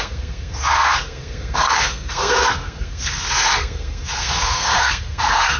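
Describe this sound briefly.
Large blending brush rubbing acrylic paint over a canvas in circular strokes.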